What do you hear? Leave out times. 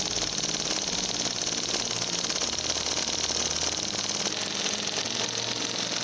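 Small alcohol-fired flame-eater (vacuum) engine of a model tractor running steadily, with a fast, even mechanical ticking.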